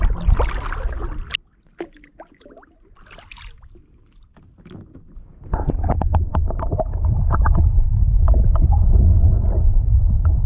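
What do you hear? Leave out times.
Kayak paddling: paddle strokes splashing and dripping, with many small water clicks.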